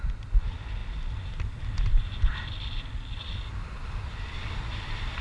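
Wind buffeting the microphone of a mountain bike's action camera as the bike rolls along a paved road, with tyres rolling on the asphalt. A few louder knocks, the strongest about one and a half seconds in.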